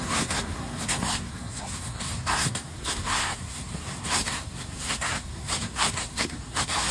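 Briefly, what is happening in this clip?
Water sprinkler spraying.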